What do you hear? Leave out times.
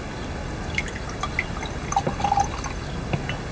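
Tea pouring from a large clay kettle into porcelain teacups, with dripping, and a few light clicks of china.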